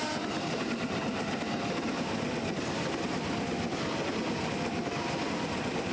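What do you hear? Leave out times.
Level-crossing alarm sounding its two alternating warning tones.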